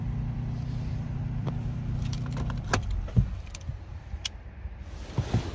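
Audi A1's 1.0 TFSI three-cylinder engine idling steadily, heard from inside the cabin, then switched off with a click about three seconds in. A few light clicks and knocks follow as the driver's door is opened.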